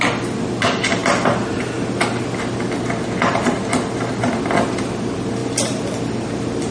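Small screwdriver turning tiny screws out of a Radeon HD 6990 graphics card's backplate: a dozen or so irregular light clicks and ticks over about the first six seconds, with a faint steady hum underneath.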